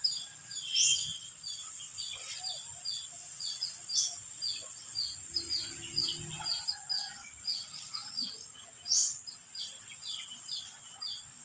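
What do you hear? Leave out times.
Rapid small bird chirps over a steady high-pitched drone, with a few louder calls.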